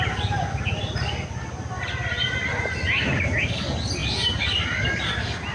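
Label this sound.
bird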